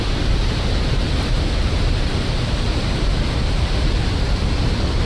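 River water rushing over and between boulders in rapids: a steady, even rush.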